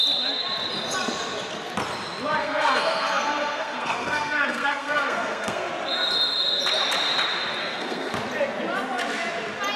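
A referee's whistle blown twice: a steady high tone for just under a second at the start, and a longer one of about two seconds about five and a half seconds in. Voices and basketballs bouncing on the gym floor run underneath.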